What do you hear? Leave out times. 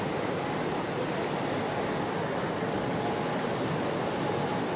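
Steady rush of water and wind: an even noise that runs on without breaks or single events.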